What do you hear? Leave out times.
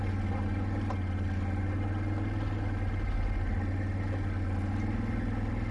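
Can-Am ATV's engine running steadily at a low, even throttle while crawling up a steep, rocky trail.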